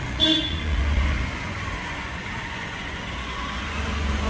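Road traffic passing: a steady rumbling noise that slowly grows louder toward the end.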